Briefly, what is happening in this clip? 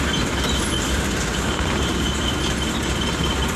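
Engine and road noise of a moving truck heard from inside the cab, a steady low rumble.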